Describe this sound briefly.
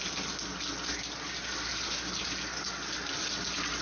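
Water streaming from a hand-held bath sprayer onto a wet German Shepherd's coat in a grooming tub, a steady hiss and splash with water running off into the tub.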